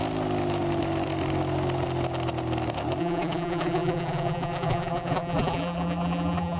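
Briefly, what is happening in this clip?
Ducati 848 Evo Corse SE's V-twin engine at race pace, the revs climbing and falling again and again as the bike accelerates and brakes through corners, with wind noise rushing over the bike.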